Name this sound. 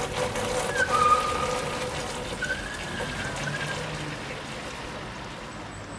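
impact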